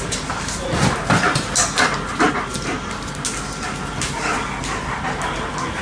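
German shepherds panting, with a cluster of short, sharper sounds between about a half and two seconds in.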